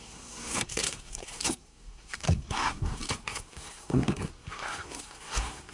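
Cardboard packing box being slit open along its tape and its flaps pulled back and handled: a run of irregular scrapes, rustles and knocks.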